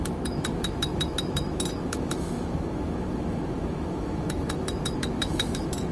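Hand hammer striking red-hot, thin steel on an anvil in two quick runs of blows, about five a second, each with a short high ring, with a pause of over a second between them. The blacksmith is forging the end of a strap hinge out to a tapered spade end.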